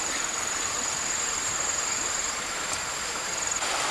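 Steady high-pitched insect trilling over faint forest ambience. Near the end the sound cuts to the rushing hiss of flowing river water, with the insect tone still faintly there.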